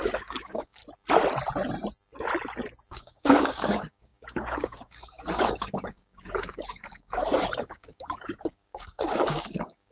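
Double-bladed kayak paddle dipping and pulling through canal water on alternate sides, each stroke a short splash and trickle of drips, about one stroke a second.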